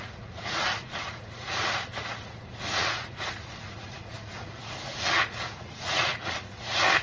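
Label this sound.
sponge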